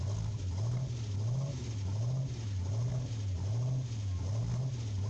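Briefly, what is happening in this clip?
Ford GT40 replica's engine running loudly.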